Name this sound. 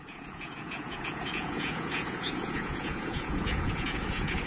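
ambient noise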